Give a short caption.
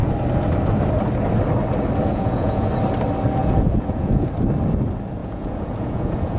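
Golf cart driving along a paved path: a steady running and rattling noise with a faint steady whine.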